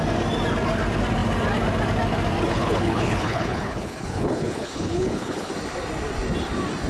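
Passenger ferry's diesel engine running with a steady low hum, with voices over it. About halfway through the sound changes abruptly to a rougher, more uneven rumble.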